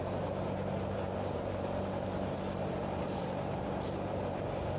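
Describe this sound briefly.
Steady workshop background noise with a low hum.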